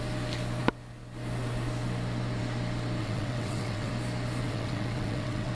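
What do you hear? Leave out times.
Steady electrical hum of a reef aquarium's pumps and equipment running.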